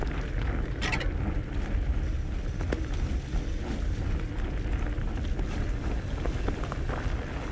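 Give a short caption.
A Salsa Mukluk fatbike's 4.6-inch 45NRTH Dillinger 5 tyres rolling over dry leaves and dirt trail, with small crackles and ticks throughout and a low rumble of wind on the microphone.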